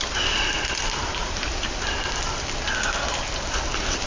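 Pork slices sizzling on a hot grill plate: a steady hiss with small, irregular crackles and spits of fat.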